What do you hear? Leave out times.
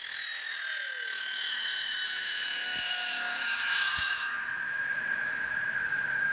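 Power saw cutting PVC pipe.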